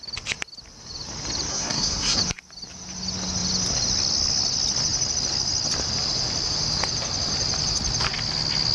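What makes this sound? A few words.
insects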